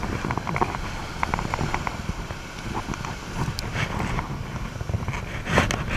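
Wind rumbling on the microphone, with scattered clicks and rustles of hands handling a thrashing small shark and a couple of louder knocks about three and a half and five and a half seconds in.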